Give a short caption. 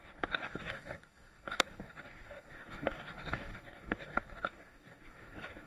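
Mountain bike ridden over a rough dirt and grass trail, picked up on a body-mounted action camera: a steady muffled rush of riding noise broken by irregular knocks and rattles from the bike over bumps.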